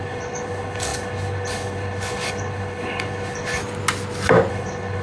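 Chinese cleaver slicing through a large red zhusha lian tuber on a wooden chopping block: faint cutting scrapes and clicks, then one sharp chop near the end as the blade goes through onto the block.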